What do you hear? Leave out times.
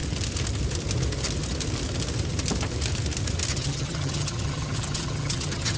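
Wood fire burning: a steady low rumble of flame with constant, irregular crackles and spitting from the burning wood.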